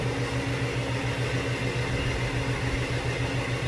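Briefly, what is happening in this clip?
Steady mechanical hum of a machine running evenly.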